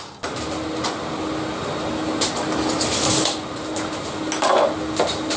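A steady hum runs under some handling noise as a long white-faced board is moved and set onto a table-saw extension, with a brushing scrape around the middle and a knock near the end.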